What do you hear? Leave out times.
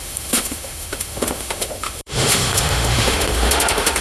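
Steel tyre levers clicking, knocking and scraping against a spoked motorcycle wheel's steel rim as the tyre bead is levered onto it: a long run of short, irregular metallic clicks and scrapes.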